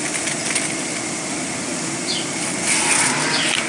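Large cucumber leaves and vines rustling as they are pushed aside by hand, with a few sharper rustles near the end over a steady background hiss.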